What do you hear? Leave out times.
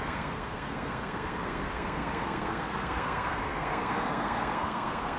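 Steady road traffic noise from passing vehicles.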